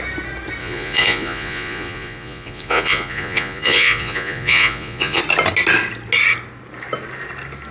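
Cutlery clinking and scraping on a ceramic plate of rice and chicken: one sharp clink about a second in, then a run of clinks and scrapes in the middle.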